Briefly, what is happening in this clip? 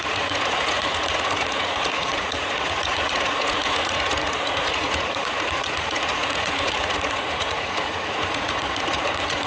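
H0-scale model passenger coaches rolling past on model railway track: a steady wheel-on-rail rush with many quick clicks as the wheels cross the rail joints.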